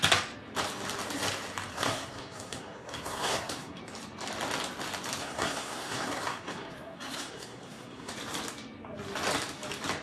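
Packaging rustling and crinkling as a package is handled and opened by hand, in irregular scratchy rustles.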